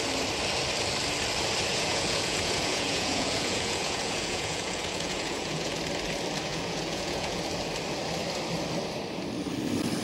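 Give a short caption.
OO gauge model trains running on the track: a steady rushing whirr of wheels on the rails and the locomotive motor.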